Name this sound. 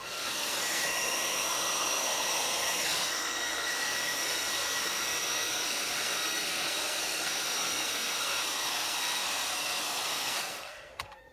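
hair dryer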